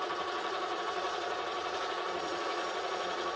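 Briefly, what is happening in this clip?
Small benchtop metal lathe running at a steady spindle speed: a constant motor and gear whine made of several steady tones.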